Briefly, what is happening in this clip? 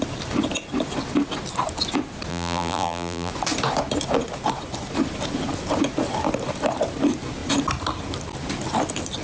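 Close-miked biting and chewing of lumps of edible chalk: a steady run of sharp crunches as the chalk breaks between the teeth.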